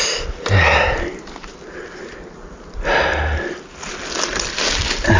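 A man breathing and sniffing close to the microphone, in several short breathy stretches, with a brief murmur about half a second in and again near the end.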